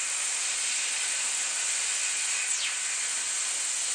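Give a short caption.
Fiber laser cutting machine cutting thin sheet metal: a steady, loud hiss of the assist-gas jet from the cutting nozzle, swelling slightly now and then.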